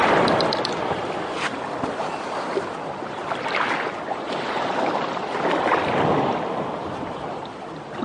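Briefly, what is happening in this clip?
Small waves of a calm sea lapping and splashing at the water's edge over rocks and sand.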